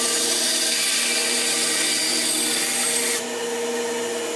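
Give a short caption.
Craftsman band saw running while its blade trims a row of wooden pegs held in a drilled jig.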